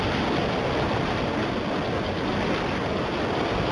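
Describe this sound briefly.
Loud, steady wind rushing over the microphone of a small camera tied to a flying kite, swelling and easing a little.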